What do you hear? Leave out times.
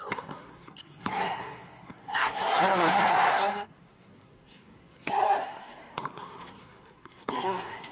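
Tennis rallies on a clay court: sharp racket strikes on the ball, with players' short voiced grunts on some shots. Bursts of crowd cheering and applause break in after points.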